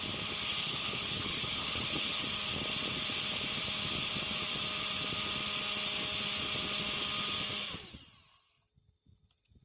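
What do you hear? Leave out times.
Small electric fan motor in a toy air conditioner whirring steadily.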